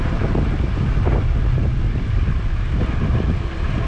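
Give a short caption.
Wind buffeting the microphone on a moving bicycle, a steady low rumble mixed with tyre noise on asphalt.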